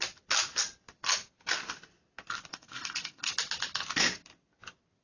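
Plastic clicks and clacks of a toy shell-ejecting Glock-replica foam-bullet pistol being worked by hand, with its slide racked after a failure to fire. The failure comes from a crooked shell casing that the round did not lift into place. The clicks come singly, then in a quick run a little past halfway.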